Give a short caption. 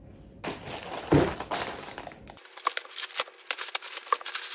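Plastic grocery packaging rustling, crinkling and tearing in irregular bursts as groceries are unpacked by hand, with a few sharp knocks in between.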